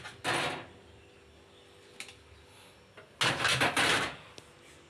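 Handling noise from a Von front-loading washer's plastic door ring and glass: brief scraping and clattering, two short bursts at the start and a longer cluster of several about three and a half seconds in.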